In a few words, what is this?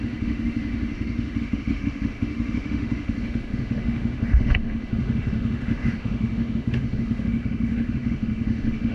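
motorcycle engine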